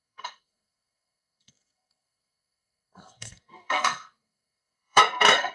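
Metal kitchen utensils being handled on a counter: a few clinks and knocks, then a loud metallic clatter with a brief ring about five seconds in.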